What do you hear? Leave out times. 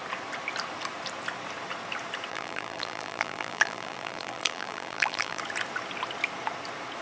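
A ladle and bowls clinking as liquid is ladled and stirred in small bowls.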